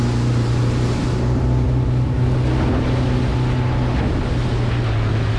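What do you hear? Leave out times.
Mercury 75 outboard driving a small aluminium boat at speed.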